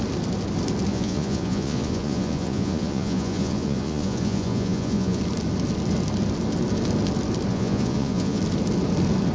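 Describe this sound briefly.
Steady noise inside a car driving at highway speed in heavy rain: rain on the windshield and roof mixed with tyres hissing on the wet road.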